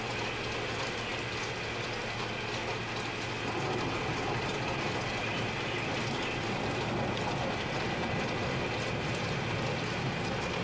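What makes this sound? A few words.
background noise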